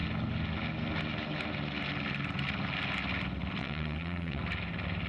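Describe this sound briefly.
North American B-25 Mitchell's twin Wright R-2600 radial engines running at high power as the bomber lifts off and climbs past.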